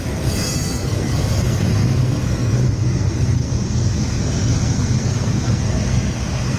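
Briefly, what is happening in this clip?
Double-stack intermodal freight train rolling steadily past at close range: the continuous rumble and clatter of its well cars' wheels on the rails.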